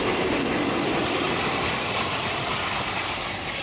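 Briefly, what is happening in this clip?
Alco diesel locomotives 4520 and 4490 hauling a passenger train past: a steady engine drone mixed with the rolling of the carriages.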